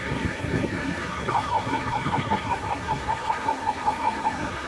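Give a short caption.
Car alarm going through its cycle: a string of falling whoops.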